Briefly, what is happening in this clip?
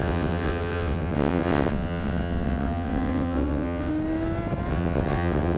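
Sportbike engine heard from the rider's seat, climbing in pitch as it accelerates and dropping back at each gear change, with steady wind rush over the bike.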